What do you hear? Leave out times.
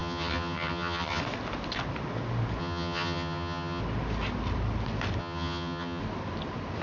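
Kittens scrambling in a brown paper bag: the paper crinkles and crackles in irregular clusters of sharp rustles.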